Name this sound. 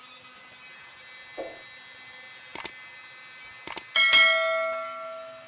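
metal clang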